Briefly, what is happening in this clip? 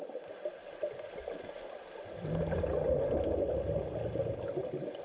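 Diver breathing through a regulator underwater.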